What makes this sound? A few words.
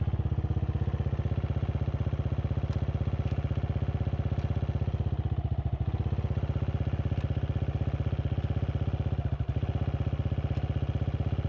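motorcycle engine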